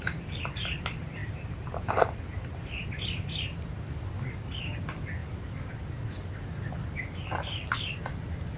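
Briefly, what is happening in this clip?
Insects droning in a steady high band through the whole stretch.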